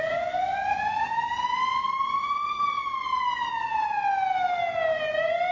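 Goal siren wailing, signalling a goal. It starts suddenly, slowly rises in pitch, slowly falls, and begins rising again near the end.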